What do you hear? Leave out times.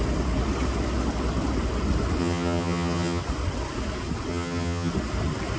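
River boat under way: a steady low engine rumble with water and wind noise.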